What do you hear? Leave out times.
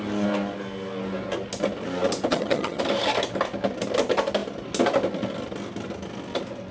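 Two Beyblade X spinning tops, Leon Claw 5-60 Point against Hell's Scythe 4-60 Low Flat, whirring in a plastic stadium just after launch, with repeated sharp clacks as they strike each other and the stadium wall.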